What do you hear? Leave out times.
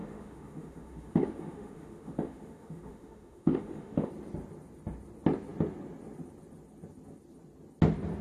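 Aerial fireworks bursting.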